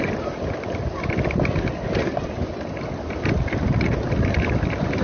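Go-kart rolling along a paved road: a steady low rumble from the wheels with scattered knocks and rattles.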